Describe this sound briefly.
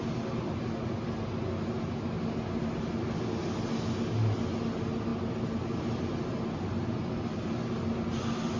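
Steady hum of running equipment, a machine drone with a few constant tones in it. A few brief soft rustles and handling noises come and go as wires and fibres are handled.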